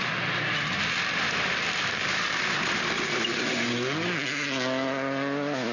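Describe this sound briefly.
Toyota GR Yaris Rally2's turbocharged 1.6-litre three-cylinder engine revving hard as the rally car accelerates and brakes through corners on a gravel road. Its pitch climbs and drops sharply again and again with gear changes and lifts, over the hiss of gravel thrown up by the tyres.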